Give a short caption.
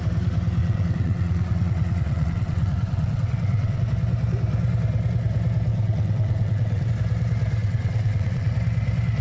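Harley-Davidson Street Glide SP's 1868 cc Milwaukee-Eight 114 V-twin engine idling steadily.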